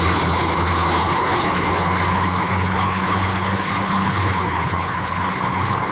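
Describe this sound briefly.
Pierce fire engine's diesel engine pulling out and accelerating away.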